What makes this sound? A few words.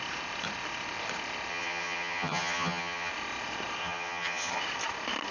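light switch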